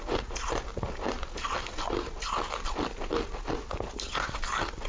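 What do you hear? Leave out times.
Frost-covered ice blocks bitten and chewed close to the microphone: a dense, continuous run of crisp crunches.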